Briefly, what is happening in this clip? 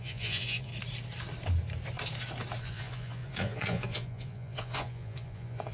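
Scissors snipping and paper rustling as a sticker overhanging a planner page edge is trimmed.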